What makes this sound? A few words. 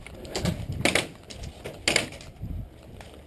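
airsoft gun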